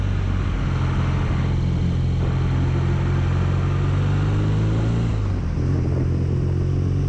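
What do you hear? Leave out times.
BMW R nineT's boxer-twin engine and exhaust while riding. The note climbs as it pulls and drops back in steps several times.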